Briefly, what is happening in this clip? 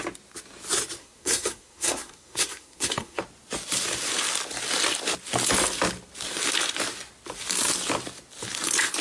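Hands squishing and kneading fluffy slime.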